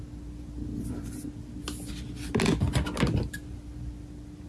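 A few light clicks and taps from handling fly-tying materials and tools at the bench, the sharpest about two and a half seconds in, over a faint steady hum.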